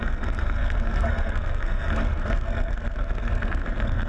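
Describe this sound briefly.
Go-kart engine running steadily as the kart drives laps around the circuit, heard from a camera on the kart's front fairing, with a heavy low rumble and a noisy hiss and little change in level.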